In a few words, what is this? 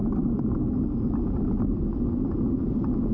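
wind noise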